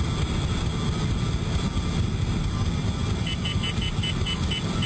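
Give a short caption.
Valentine One radar detector alerting.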